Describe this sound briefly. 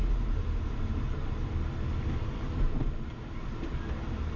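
Minibus engine and road noise heard from inside the passenger cabin while driving: a steady low rumble.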